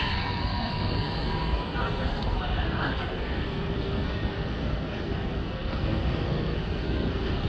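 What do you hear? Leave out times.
Outdoor street ambience: a steady rumble of road traffic with the voices of people around.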